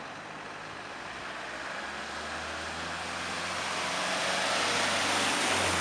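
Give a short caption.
A minibus driving through deep floodwater past the camera.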